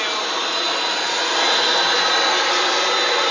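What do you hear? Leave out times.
Business jet's engines running: a loud, steady rush with a thin high whine held on one pitch, and a voice faint beneath it.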